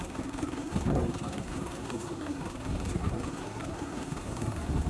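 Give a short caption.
Diesel engine of a wheeled front-loader tractor running steadily at low speed, carrying a load over rough, rutted ground, with several low thumps along the way.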